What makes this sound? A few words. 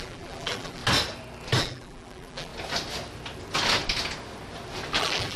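handling noise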